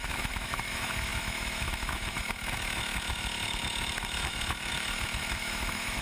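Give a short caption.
Small single-cylinder kid-kart engine running hard, recorded close on board the kart. Its pitch rises and falls slightly as the kart goes through the turns.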